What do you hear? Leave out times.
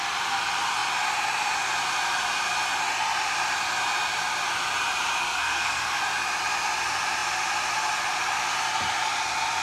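Conair Cord-Keeper 1875 handheld hair dryer switched on with a click.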